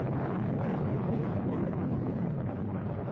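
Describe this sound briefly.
Explosion on a 1950s film soundtrack.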